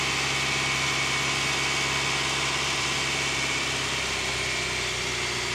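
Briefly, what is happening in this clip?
2015 Cadillac ATS 2.0T's turbocharged four-cylinder direct-injection engine idling steadily while CRC intake valve cleaner is fed into its intake. The idle tone shifts slightly a few times.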